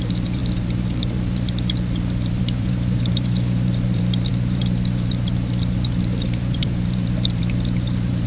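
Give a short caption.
Steady low hum of a reef aquarium's water pumps heard through a camera submerged in the tank, with scattered faint ticks and crackles.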